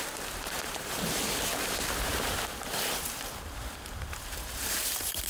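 Scattered footsteps, rustles and small clicks on rocky ground, irregular and spaced out, over a low rumble of wind on the microphone.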